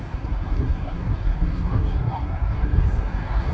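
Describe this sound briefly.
Low, steady rumble of distant engines.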